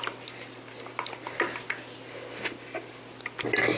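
Silicone spatula stirring thick glue-and-lotion slime in a glass bowl: faint scattered wet squishes and light taps, with a louder knock just before the end. A low steady hum runs underneath.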